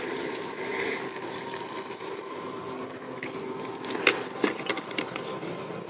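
Steady low hum of a distant engine over outdoor background noise, with a few sharp clicks and knocks about four seconds in.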